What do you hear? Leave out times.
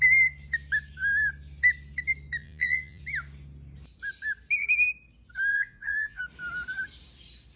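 Cockatiel singing: long runs of short whistled notes, some held level and some sliding up or down, grouped into phrases with a few brief pauses.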